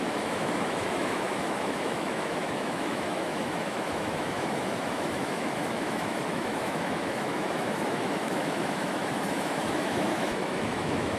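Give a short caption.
Steady rushing roar of Pacific Ocean surf, with no distinct rhythm of single breaking waves.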